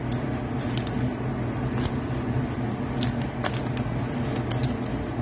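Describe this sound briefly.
Steady low room hum with faint scattered clicks and taps of trading cards being handled and set down on a table.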